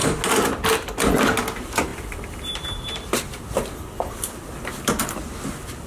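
Door lever handles and lock latches clicking and clacking in quick succession as doors are opened, shut and locked.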